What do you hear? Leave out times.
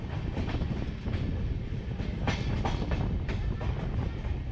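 Passenger train running along the track, heard from beside the moving coach: a steady rumble of wheels on rails, with groups of clacks a few times as the wheels cross rail joints.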